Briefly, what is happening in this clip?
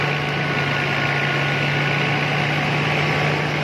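Tractor-driven thresher running steadily under load: the New Holland 640's diesel engine and the thresher's drum and blower make a continuous mechanical drone with a low hum, as straw is blown out and grain pours into the outlet.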